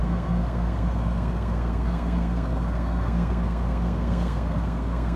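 Steady low rumble with a faint constant hum, no speech.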